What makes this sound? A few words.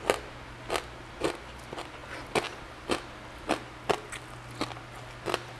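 chewing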